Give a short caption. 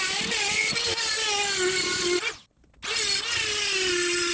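Dremel rotary tool running at high speed, its steady whine wavering in pitch as a burr grinds the intake port of an aluminum cylinder head.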